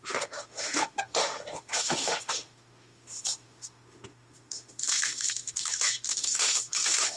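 Foil hockey card packs handled and one torn open: crinkling and tearing of the wrapper, in quick bursts at first, then a quieter gap, then a denser run of crinkling in the second half.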